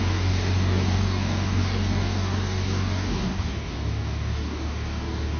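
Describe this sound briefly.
1948 Ford 8N tractor's four-cylinder flathead engine running steadily.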